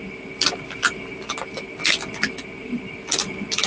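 A handful of faint, sharp clicks at uneven intervals over a steady low hum in a quiet room.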